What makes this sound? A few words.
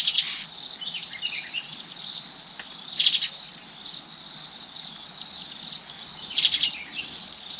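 insects and birds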